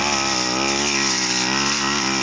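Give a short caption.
Backpack brush cutter's small petrol engine running at high revs.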